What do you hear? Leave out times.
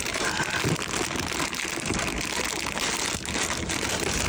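Steady crackling and rustling of a thin plastic rice-vermicelli bag being torn open and handled.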